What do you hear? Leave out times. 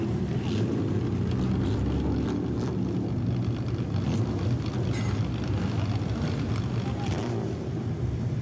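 Engines of lowered classic Japanese cars running as the cars drive slowly past one after another, a steady low exhaust rumble that swells as each car passes.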